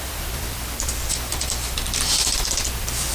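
Computer keyboard being typed on: a quick run of key clicks starting about a second in.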